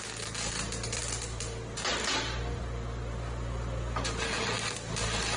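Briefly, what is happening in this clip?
Welding arc crackling and sputtering in irregular spurts as a Robertson screwdriver bit, clamped in a stick welder's electrode holder, is burned as an improvised welding rod.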